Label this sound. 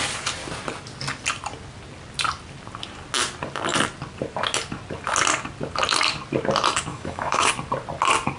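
drinking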